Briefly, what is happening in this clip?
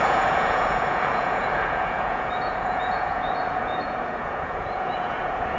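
Koleje Małopolskie EN79 electric multiple unit running away down the line, its rolling noise fading steadily.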